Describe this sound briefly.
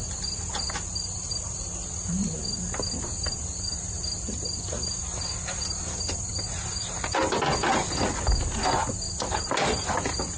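Two short spells of clicking and metal-on-metal tool noise as a ratchet and hands work the cable nuts on a starter solenoid's terminals.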